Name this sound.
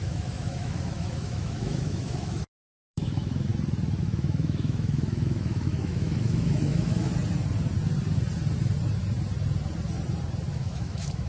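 background rumble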